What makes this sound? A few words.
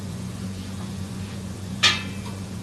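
spoon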